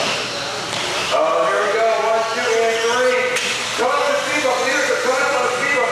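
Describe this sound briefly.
Race commentary speech that the recogniser did not catch, over a steady hiss from electric RC buggies running on an indoor dirt track.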